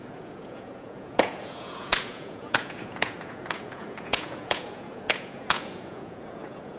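A sumo wrestler slapping himself hard during the pre-bout ritual: about nine sharp, loud smacks, roughly two a second, starting about one and a half seconds in and stopping about a second before the end.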